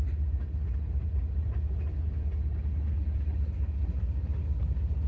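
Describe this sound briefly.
Freight train of tank cars and covered hoppers rolling past close by, its wheels and cars making a steady, loud low rumble on the rails.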